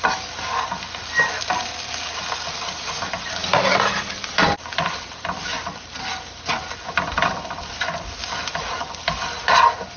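Long chopsticks scraping and knocking against a nonstick frying pan as shredded coconut is tossed quickly in drying sugar syrup, with a light frying sizzle. The coconut candy is near the end of cooking, when the sugar is almost dry and the stirring must be fast and constant. The sharpest knocks come about four and a half seconds in and again near the end.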